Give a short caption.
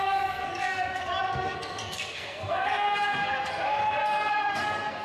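Voices shouting and calling out, some calls drawn out, echoing in a large sports hall. Beneath them come the short thuds of a futsal ball being kicked and bouncing on the hard court floor.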